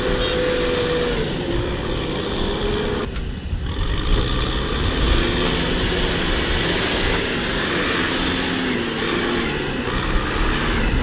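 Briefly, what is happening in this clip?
Kubota M6040 tractor's diesel engine running steadily as it tows a trailer loaded with rice sacks.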